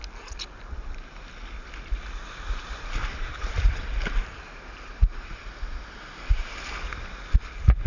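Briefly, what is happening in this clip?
Ocean surf washing and sloshing around a boogie board, heard through a board-mounted camera with water splashing against it, plus wind on the microphone.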